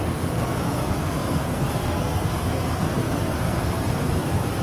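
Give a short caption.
Steady rush of creek water running close by, with no breaks.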